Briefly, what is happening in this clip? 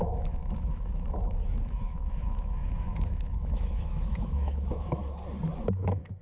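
Wind rumbling on the microphone of a bicycle ridden in an offroad race, with the bike clicking and rattling over rough ground.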